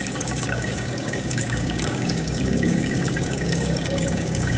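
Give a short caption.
Aquarium water bubbling and trickling steadily, air bubbles and filter water splashing at the surface in a constant fizzing crackle, with a faint low hum underneath.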